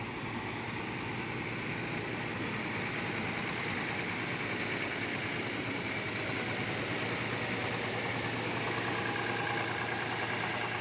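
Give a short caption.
Intercity bus's diesel engine idling steadily, heard close to the open engine bay.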